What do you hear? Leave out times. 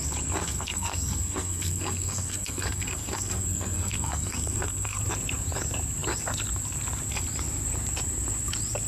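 Close-up eating sounds: a man chewing and biting into grilled field frog and sticky rice, with scattered sharp crunches and smacks. A steady high-pitched insect trill carries on underneath.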